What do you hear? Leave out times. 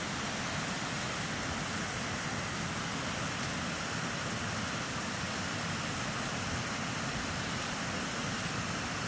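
Small creek flowing, a steady, even rush of running water.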